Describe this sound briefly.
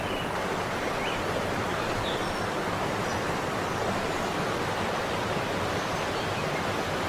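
Scattered bird chirps over faint outdoor ambience.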